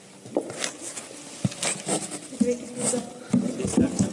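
Knocks, taps and rustling from things being handled and set down on a lectern, picked up close by the podium microphone. The thumps get louder and closer together toward the end.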